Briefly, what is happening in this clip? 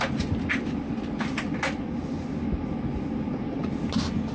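Scattered light clicks and knocks over a steady low hum.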